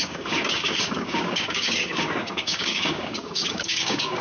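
Old stationary engine driving a mustard oil press, running with a steady rhythm of knocks and crackle as the press grinds the seed.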